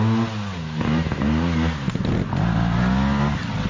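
Trials motorcycle engine revving in several short rising-and-falling bursts, the throttle blipped as the rider works the bike up a climb.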